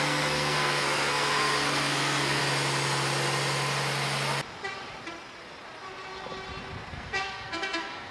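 A large truck passing close at walking pace, its diesel engine running with a steady low hum and a wide hiss, cut off abruptly about four seconds in. After that, quieter street sound with a few brief, louder sounds near the end.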